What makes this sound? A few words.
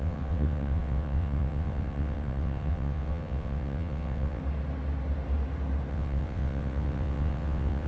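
diesel train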